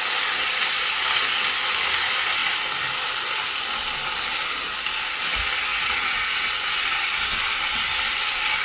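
Chicken shashlik skewers sizzling steadily in a hot ridged grill pan, with a couple of light knocks near the end.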